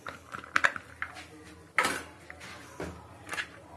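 Chopped onion scraped by hand out of a plastic box into a plastic bowl: scattered light plastic clicks and taps, with a sharper knock about two seconds in.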